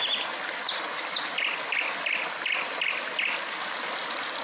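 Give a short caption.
Steady rush of flowing stream water.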